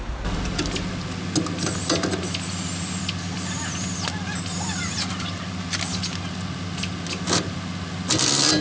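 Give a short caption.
Steel drum-brake parts being handled and fitted on a heavy truck's wheel end, metal on metal.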